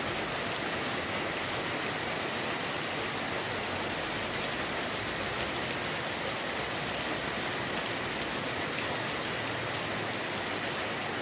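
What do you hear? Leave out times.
Heavy tropical rain pouring steadily, an even hiss of downpour. It is broken by three brief sudden dropouts.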